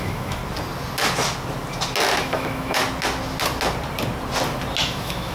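Hands pressing and patting a carbon-fibre Gurney flap onto the rear spoiler of a Mitsubishi Lancer Evolution X: a string of about nine short taps and knocks, with one longer scraping rustle near the middle.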